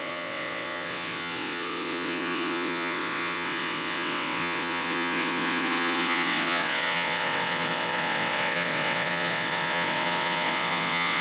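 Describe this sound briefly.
Quadcopter's four Peak 2212 brushless motors and propellers running in a low hover under position hold: several whining tones drift up and down in pitch as the flight controller keeps correcting.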